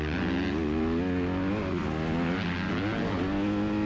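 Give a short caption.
Onboard sound of a 2019 Yamaha YZ250F four-stroke single-cylinder motocross bike being ridden hard on a dirt track: the engine revs rise and fall over and over as the rider accelerates, shifts and rolls off for corners, over a steady rush of wind and dirt noise.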